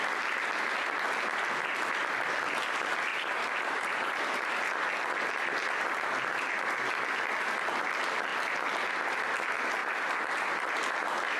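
Audience applause: many people clapping steadily, dying away near the end.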